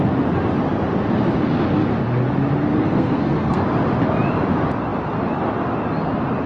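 Steady city traffic noise from the streets below, with faint short high tones now and then; the level drops slightly about four and a half seconds in.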